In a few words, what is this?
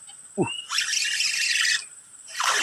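fish splashing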